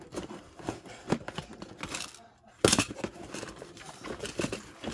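Cardboard box flaps being handled and pulled open, with the contents rustling and shifting in irregular scrapes and clicks, and one sharp, loud noise about three seconds in.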